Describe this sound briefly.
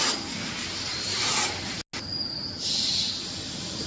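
Steady hiss with scattered clicks and a few short, high squeaks as parts on the slitting shafts of a BOPP tape slitting machine are set by hand.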